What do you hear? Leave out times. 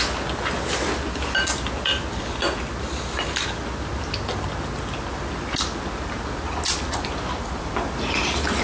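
Chopsticks and a spoon clicking and tapping against bowls and plates during a meal: a dozen or so sharp, irregular clicks.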